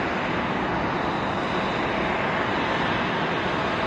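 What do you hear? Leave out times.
Twin-engine jet airliners on final approach: a steady engine roar with high whining tones.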